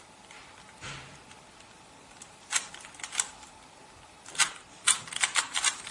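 Plastic 3x3 Rubik's Cube being turned by hand, its layers clicking as they snap round: a couple of clicks about two and a half seconds in, then a quick run of turns in the last two seconds.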